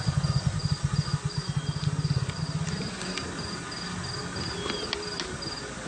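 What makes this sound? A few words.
cricket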